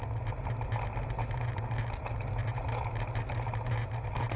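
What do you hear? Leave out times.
Steady low rumble of wind and road vibration picked up by a handlebar-mounted GoPro as the bicycle rolls over wet pavement. Small ticks and rattles come through throughout.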